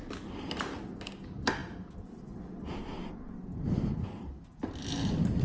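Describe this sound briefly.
Workshop handling noise of hand tools and metal bike parts: scattered clicks and knocks.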